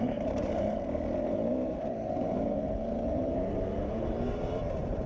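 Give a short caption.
Sherco 300 SE-R two-stroke enduro motorcycle engine heard from the bike itself as it is ridden, revving up and down repeatedly with the pitch climbing on each burst of throttle. A few sharp ticks stand out.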